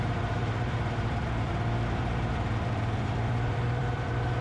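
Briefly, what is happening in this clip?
A 1979 Scorpion Whip snowmobile's Cuyuna 440 two-stroke engine idling steadily.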